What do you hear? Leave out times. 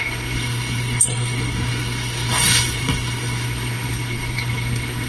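Steel spacer bars clinking and tapping against a steel beam as they are handled and set in place.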